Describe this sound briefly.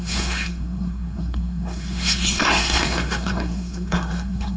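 Plastic cover being handled and pressed onto the radiator fan shroud, scraping and rustling plastic.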